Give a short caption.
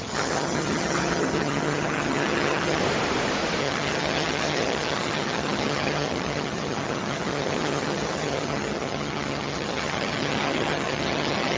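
Caribbean Sea surf breaking on a sandy beach.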